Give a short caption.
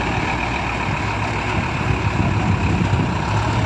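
Diesel engine of a Hino six-wheel dump truck running steadily as the loaded truck creeps over soft, muddy ground.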